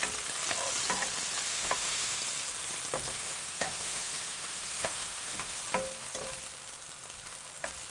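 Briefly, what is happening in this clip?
Sliced onion and carrot frying in hot oil in a nonstick pan.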